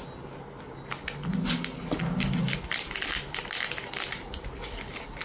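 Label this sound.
plastic bag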